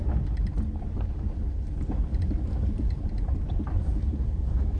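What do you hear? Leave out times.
2011 Subaru Outback rolling slowly down a gravel road, heard from inside the cabin: a steady low rumble of engine and tyres with scattered small ticks of gravel under the tyres.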